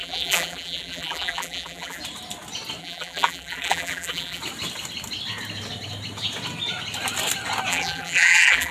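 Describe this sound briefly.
House crows at a food bowl.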